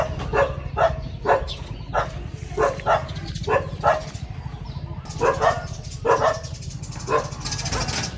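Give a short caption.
A dog barking again and again in short, single barks, irregularly spaced, over a steady low hum.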